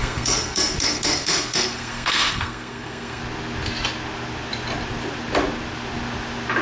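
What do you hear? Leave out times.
Cordless impact driver hammering in short bursts on a bench grinder's arbor nut to loosen it and free the wheel.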